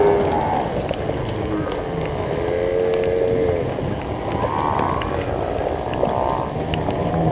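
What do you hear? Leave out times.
A herd of African buffalo calling.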